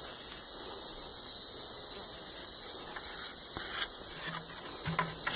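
A steady, high-pitched chorus of insects, with a few sharp clicks near the end.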